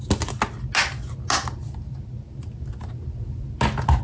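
A plastic 4K Blu-ray case being shut, with a few light clicks and then two sharp snaps as the lid latches closed, followed near the end by two knocks as the case is set down on a desk.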